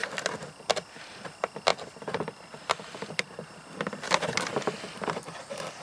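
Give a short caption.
Knife cutting and prying a hole in the wall of a plastic coffee canister.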